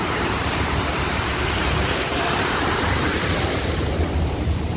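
Water rushing and foaming in the bow wave of a loaded pushed barge passing close below, with a low wind rumble on the microphone. The hiss fades about four seconds in as the bow moves out of range.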